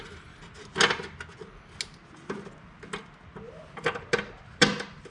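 Irregular sharp metal clicks and clinks, roughly one or two a second, as new bolts and nylock nuts are fitted on a Troy-Bilt Squall 2100 snowblower.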